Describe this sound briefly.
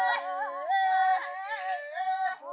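Several women's voices singing together, high held notes that slide up and down between pitches.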